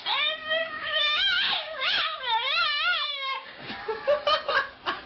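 French bulldog howling and whining in a long warbling run of rising and falling cries, the dog 'babbling' as if talking. It breaks into a few short yips near the end.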